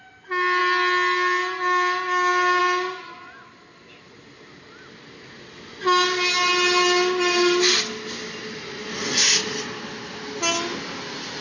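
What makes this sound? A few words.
freight train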